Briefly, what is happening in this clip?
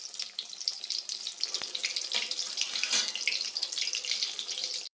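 Battered eggplant slices deep-frying in hot oil in a kadai.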